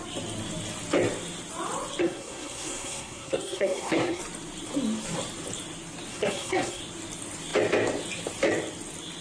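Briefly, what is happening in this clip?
Chicken pieces being mixed with spice masala in a metal vessel.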